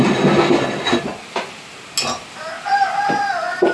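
A few light clinks and knocks of glass oil-lamp parts being handled, with a chicken calling once in the background for about a second in the second half.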